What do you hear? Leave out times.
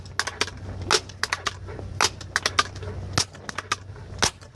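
Daisy 880 multi-pump air rifle being pumped up.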